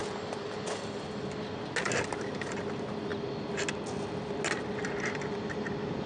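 Steady rolling noise of a Union Pacific manifest freight train with a faint held tone, broken by two sharp clicks about two and four and a half seconds in, and a few lighter ticks.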